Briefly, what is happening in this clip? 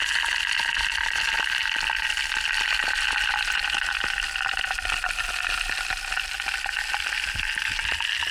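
Effervescent medicine tablet fizzing as it dissolves in water: a dense, continuous crackle of tiny bursting bubbles.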